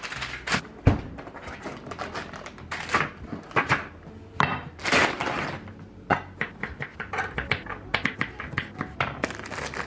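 Close-miked food-preparation sounds: baking paper pulled from its cardboard box and rustling, a plastic wrap packet crinkling, then a run of quick knife taps on a wooden chopping board as cherry tomatoes are cut.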